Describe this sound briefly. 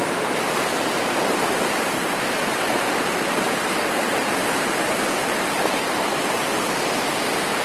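Steady rush of fast river rapids.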